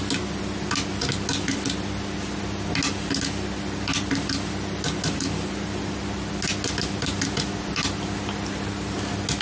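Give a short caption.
Keys of a Casio MX-8 desktop calculator being pressed one after another in quick, irregular succession, a short plastic click with each press as figures are entered, over a faint steady hum.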